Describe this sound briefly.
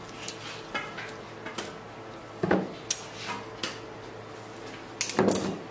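Knife cutting raw sturgeon on a plastic cutting board: scattered sharp knocks of the blade striking the board, with quieter slicing and scraping between them, over a steady low hum.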